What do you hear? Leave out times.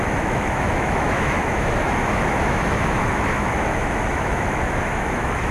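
Bixler 2 foam RC plane in flight, heard from its onboard camera: a loud, steady rush of air over the microphone mixed with its brushless electric motor and propeller.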